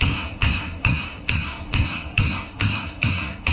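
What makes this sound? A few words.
welder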